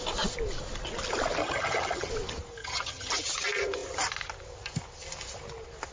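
A hooked fish thrashing and splashing at the surface close to the bank, in a run of bursts that peaks as it is drawn into the landing net, then dies away.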